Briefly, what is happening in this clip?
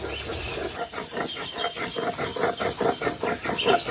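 Spices being ground on a stone slab (shil-nora).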